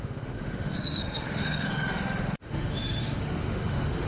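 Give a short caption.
Road vehicle engines running in a steady low rumble.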